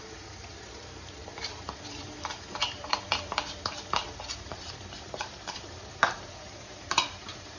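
A metal spoon clicking and scraping against steel cookware as a masala paste is scooped into a kadai. It starts as a quick run of light clicks and ends with two sharper knocks.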